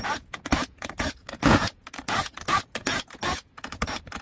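Speaker parts being handled and moved: a run of irregular scrapes and knocks, short strokes with brief gaps between them.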